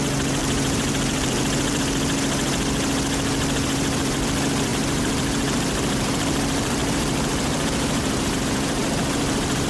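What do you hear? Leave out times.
Steady drone of an aircraft's engine heard from on board, an even hum with no change in level.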